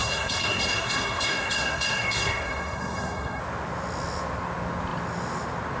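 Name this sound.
crossing bell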